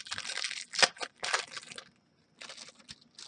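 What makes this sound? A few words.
crinkling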